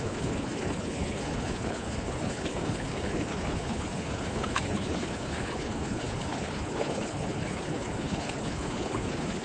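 Steady rush of river water flowing below a spillway, with a faint click about four and a half seconds in.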